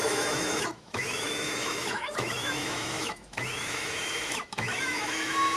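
Small electric food processor grinding Cheetos into crumbs, run in short pulses: about a second of motor noise at a time, stopped briefly four times. Each time it starts again, the whine rises in pitch as the blade spins up.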